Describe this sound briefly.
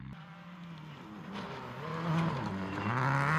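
Rally car engines at full throttle as the cars pass at speed, pitch climbing and dropping through repeated gear changes.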